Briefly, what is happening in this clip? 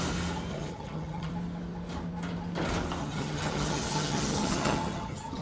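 Otis Gen2 lift's automatic sliding doors sliding open.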